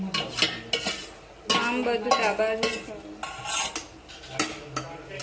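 A spoon stirring and scraping broken wheat as it roasts in a pan, in quick irregular strokes with a light sizzle.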